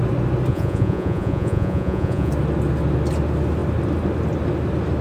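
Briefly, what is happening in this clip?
Vehicle engine idling, heard from inside the cab.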